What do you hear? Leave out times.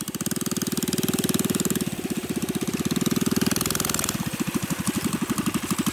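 Straight-piped mini bike's small single-cylinder engine running as it is ridden, with a rapid pulsing exhaust note.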